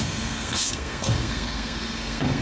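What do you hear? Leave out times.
Automatic fiber laser marking machine cycling, its pneumatic fixtures and rotary table at work: irregular sharp clacks, two short air hisses, over a steady machine hum.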